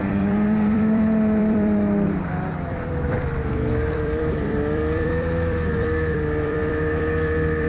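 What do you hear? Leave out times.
Ski-Doo 850 turbo two-stroke snowmobile engine running under throttle through deep snow.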